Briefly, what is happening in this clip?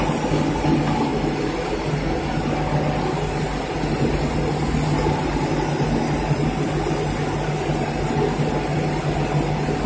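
Laser cutting machine running while it cuts printed fabric: a steady mechanical hum with a few constant tones.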